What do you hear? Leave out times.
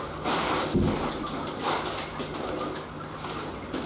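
Scattered light knocks and clatter in a quiet room.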